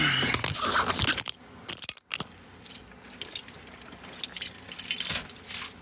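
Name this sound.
car door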